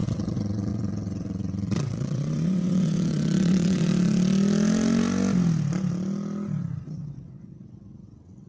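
1970 Honda CB350's air-cooled parallel-twin engine pulling away under throttle. A sharp click comes about one and a half seconds in, the pitch climbs, then drops about five and a half seconds in, and the sound fades as the bike rides off.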